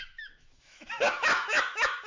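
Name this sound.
laughter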